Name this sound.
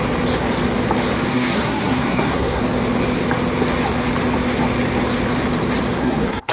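sizzling pan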